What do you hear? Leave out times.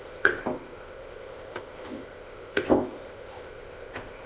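Scattered light clicks and taps of a metal combination square being set down and slid against a wooden bench rail, with short scratches of a pencil marking lines, separated by pauses. A faint steady hum runs underneath.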